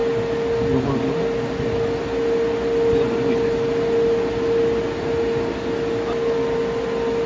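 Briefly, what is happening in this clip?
Kia K9's power seat motors running with a steady electric whine as the front passenger seat drives forward and the rear VIP seat's powered footrest comes into play.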